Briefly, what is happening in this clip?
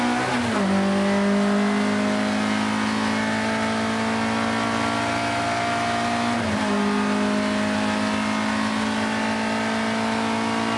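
Škoda 130 LR race car's rear-mounted four-cylinder engine at high revs, heard from inside the cabin.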